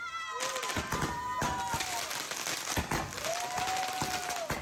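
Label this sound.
fireworks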